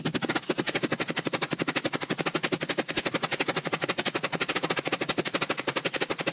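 Hammer striking nails into a wooden deck plank at the bow of a small wooden boat, a rapid, even run of sharp taps that goes on without a break.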